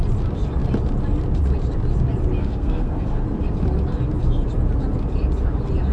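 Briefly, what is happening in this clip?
Steady road and engine noise of a car driving at speed, heard from inside the cabin.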